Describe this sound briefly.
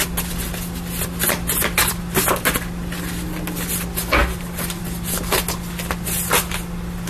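A deck of tarot cards being shuffled by hand.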